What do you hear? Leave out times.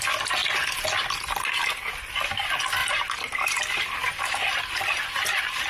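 Wire whisk stirring thin yogurt batter with broth in a plastic bowl: continuous wet sloshing, with many small ticks of the whisk against the bowl.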